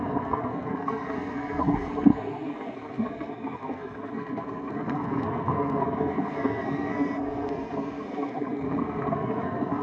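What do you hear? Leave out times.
Underwater sound picked up by a Garmin VIRB action camera in its waterproof housing: a steady muffled water rumble.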